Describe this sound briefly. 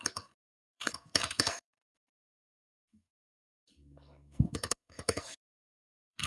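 Typing on a GMMK Pro mechanical keyboard fitted with new keycaps: clusters of quick key clacks, heard over a voice call that cuts the sound in and out, leaving silent gaps between the bursts.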